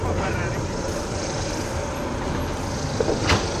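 Steady rush of wind over an action camera's microphone as the bike rolls along, with a few short knocks or clicks about three and a half seconds in.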